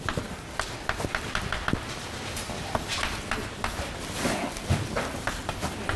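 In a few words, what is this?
drawing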